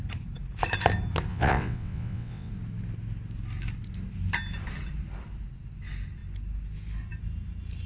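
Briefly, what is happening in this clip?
Small steel parts, a ball bearing, bolt and slotted steel plates, clinking and tapping together as they are handled.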